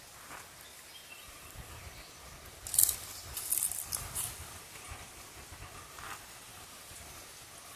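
Outdoor woodland ambience on a moving phone microphone: uneven low rumbling, with a few short high chirps from birds about two and a half seconds in.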